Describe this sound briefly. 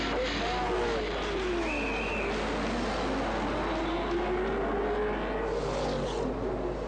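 V8 Supercar race engines revving and passing, their pitch rising and falling again and again.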